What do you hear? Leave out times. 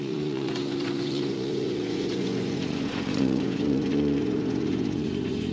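An engine running steadily.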